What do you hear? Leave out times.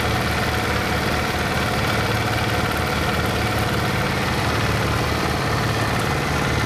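Concrete cutter driven by a Kubota single-cylinder diesel engine.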